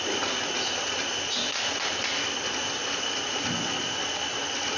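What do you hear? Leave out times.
Butane-cartridge camping stove burner running under a mug of water: a steady hiss with a thin high whistle.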